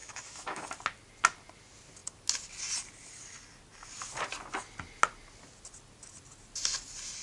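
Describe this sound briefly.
Pages of a comic book being turned by hand.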